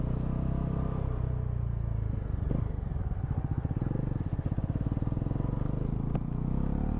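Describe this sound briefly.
Bajaj Pulsar NS400Z's single-cylinder engine pulling hard at speed, its pitch climbing and falling back several times as the rider works the throttle and gears, under heavy wind rushing on the microphone.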